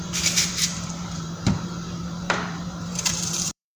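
Kitchen knife cutting a red onion: crisp slicing and scraping sounds with a few sharp knocks of the blade on a wooden cutting board, over a steady low hum. The sound cuts off abruptly near the end.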